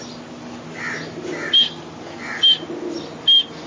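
Pigeons cooing softly, then a bird's short, high chirp repeating about once a second from a little before halfway.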